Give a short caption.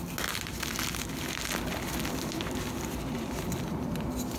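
Hands crushing blocks of gym chalk and charcoal: a soft crumbling crunch broken by sharp snaps as chunks break apart.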